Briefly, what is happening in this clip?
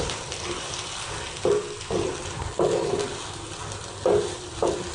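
A spatula stirring and scraping thick ground raw-mango thogayal paste in a nonstick frying pan, over a faint steady sizzle.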